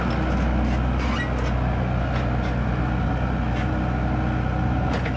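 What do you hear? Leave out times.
Mini excavator's diesel engine running steadily while the bucket digs through soil and rubble, with scattered short clicks and knocks of stones.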